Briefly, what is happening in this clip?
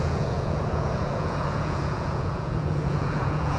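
Boeing 737 airliner's jet engines spooling up for takeoff.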